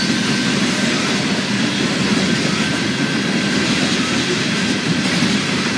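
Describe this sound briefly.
Loaded coal cars of a freight train rolling past on steel rails: a steady rumble of wheels on track.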